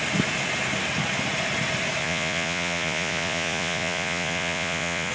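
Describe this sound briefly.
1978 Chevrolet Blazer's engine idling steadily.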